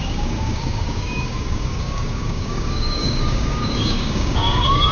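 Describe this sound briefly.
Ambulance sirens wailing in slow rising and falling sweeps over the low rumble of heavy traffic.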